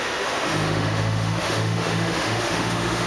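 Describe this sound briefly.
A boat's engine running steadily under way, its low hum over wind and water rushing past the hull.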